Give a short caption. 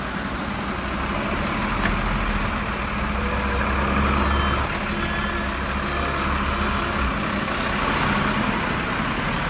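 Garbage truck engine running steadily.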